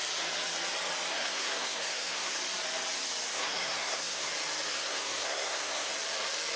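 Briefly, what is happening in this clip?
Diesel farm tractor engine running flat out under heavy load, pulling a weight-transfer sled in a tractor pull. It makes a loud, rough, steady roar over a held engine note.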